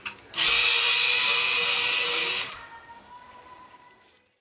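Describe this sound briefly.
Tetrix DC gear motors whining as they drive the robot's wheels at two different powers, so the robot turns.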